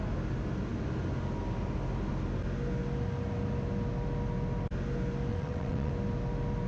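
Steady engine-room machinery noise on a ship: a constant low hum and hiss, with a faint steady whine coming in about two and a half seconds in and a momentary break just past the middle.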